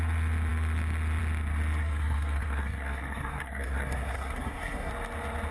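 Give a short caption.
Classic racing sidecar's engine running hard on track, heard from on board with wind buffeting the microphone.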